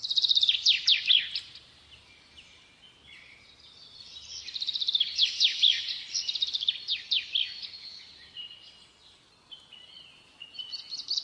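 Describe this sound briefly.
A songbird singing.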